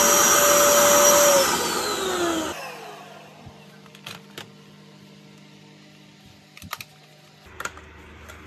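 Electrolux Well Q6 cordless stick vacuum running with a high whine, then its motor winding down in a falling pitch and stopping about two and a half seconds in. After that, a few light plastic clicks and knocks as the hand unit is handled.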